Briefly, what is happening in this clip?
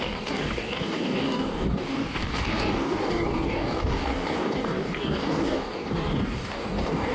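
Wind buffeting the microphone over the rumble and rattle of a mountain bike descending a rough dirt trail, with frequent knocks from bumps and roots.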